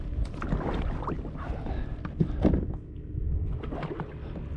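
Irregular small knocks, clunks and water splashes from a kayak and its gear in shallow water, over a steady low wind rumble on the microphone.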